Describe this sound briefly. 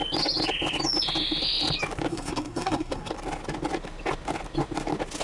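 A knife cutting pork belly on a plastic cutting board: a run of quick cuts and taps on the board.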